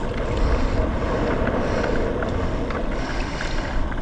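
Wind buffeting the microphone over open sea, with water washing against the hull of a small outrigger boat and a few faint knocks as a hooked tuna and the line are handled.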